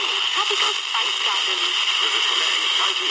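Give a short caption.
Small analog pocket radio's speaker playing a weak, distant FM broadcast: a presenter's English talk heavily mixed with steady static hiss, the sign of a faint signal picked up at long range on a telescopic antenna.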